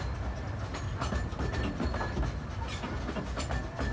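Narrow-gauge steam train running, heard from aboard its carriage: a steady low rumble with irregular clicks and knocks from the wheels on the track.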